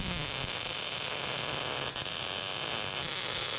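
Wire-feed welder arc sizzling and crackling steadily as a fitting is welded onto a steel air-compressor tank.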